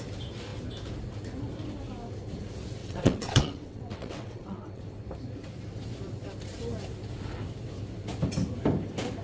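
Kitchen background: a steady low hum with two sharp knocks a little past two and a half seconds in and a few more knocks near the end.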